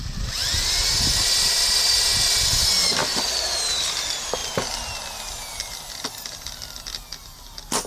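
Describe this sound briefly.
Electric drill drilling a hole.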